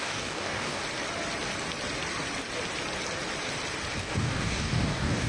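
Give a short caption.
Heavy rain falling, a steady hiss.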